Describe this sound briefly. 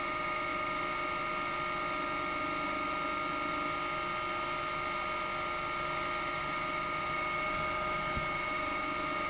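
Steady helicopter cabin noise: a constant turbine and gearbox whine of several fixed tones over a hiss, unchanging throughout.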